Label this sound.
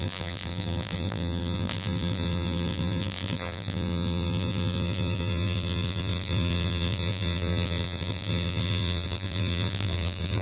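steam engine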